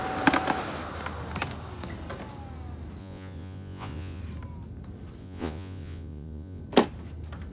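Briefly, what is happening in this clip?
Philips Performer canister vacuum cleaner running.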